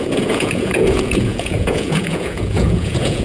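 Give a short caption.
Muffled low rumble of a fishing skiff on the water, with scattered knocks and clicks from hauling and picking a salmon gillnet by hand, all dulled by a waterproof camera housing.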